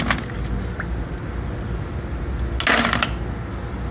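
Loose, separate ice cubes clinking as a hand rummages through an ice maker's bin, with a few light clicks early and a sharper clatter of ice about three seconds in.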